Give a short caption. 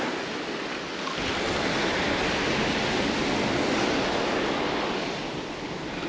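Surf breaking on a beach, the wash swelling and ebbing with each wave.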